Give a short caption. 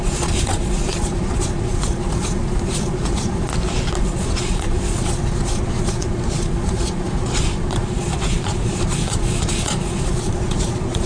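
Basketball trading cards being handled and sorted: soft rustling and flicking of card stock, with scattered light taps and a few sharper clicks, over a steady low hum.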